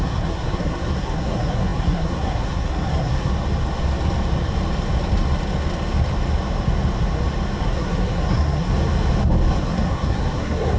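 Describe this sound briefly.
Steady low rumble in a Boeing 737-800 cockpit as the airliner rolls slowly along the runway after landing.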